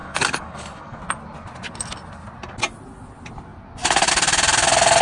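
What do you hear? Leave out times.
Metal tyre-changing tools clinking and knocking against each other and the road.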